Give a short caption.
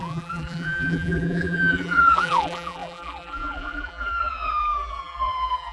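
Police car siren sounding: fast yelps.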